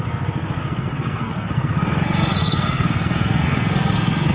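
Motorcycle engine running steadily at low speed, a fast even putter of firing pulses.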